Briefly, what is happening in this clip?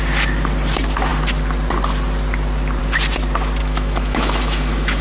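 Tennis rally on a clay court.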